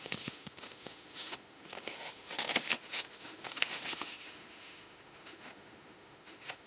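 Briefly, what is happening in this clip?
Paper rustling and crinkling in irregular bursts as a folded instruction leaflet is unfolded and handled.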